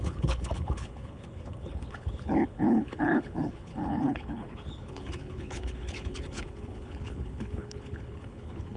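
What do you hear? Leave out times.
Puppies playing and tussling.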